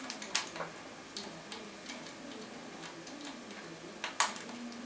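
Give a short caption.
Lock pick and tension tool working inside the keyway of a DOM IX 6 KG euro lock cylinder. The pins make small, irregular metallic clicks and scrapes as they are picked.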